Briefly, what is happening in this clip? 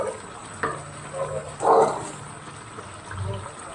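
A wooden spatula stirs thick chicken curry in an aluminium wok while the sauce simmers: soft wet scraping and squelching with a couple of sharp knocks against the pan.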